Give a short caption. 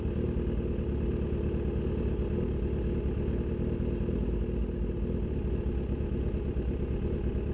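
Kawasaki sportbike engine through an aftermarket SC-Project exhaust, its pitch slowly falling as the bike slows.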